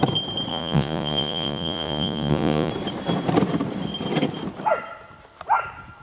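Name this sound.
dog sled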